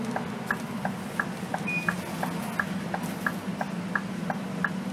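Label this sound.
bus indicator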